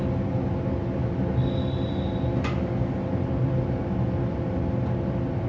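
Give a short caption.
Steady hum of a CO2 laser engraving machine's fans and pumps while its cutting head stands still, made of several constant low tones. A few sharp clicks come through it.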